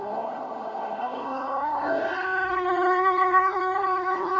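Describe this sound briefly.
Miniature gas turbine engine of a model jet aircraft whining.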